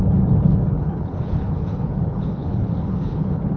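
Steady low drone of road and engine noise heard from inside the cabin of a 2015 Range Rover Evoque 2.0 TD4, a four-cylinder diesel, on the move.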